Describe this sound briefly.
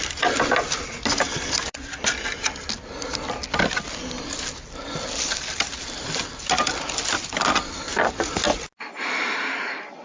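Footsteps crunching and crackling through dry leaves, twigs and crusted snow on a steep forest slope, irregular and close.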